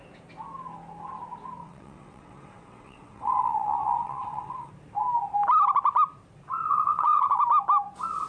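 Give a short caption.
Zebra dove (perkutut) cooing.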